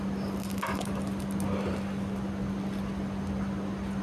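Yellow insulating tape being peeled off a phone battery's protection circuit board, giving a short cluster of crackles about a second in. A steady low hum sits underneath.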